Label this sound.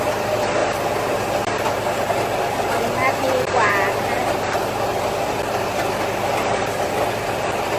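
machinery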